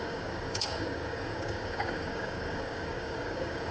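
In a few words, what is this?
turboprop engine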